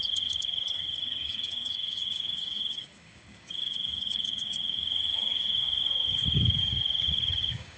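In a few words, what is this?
insect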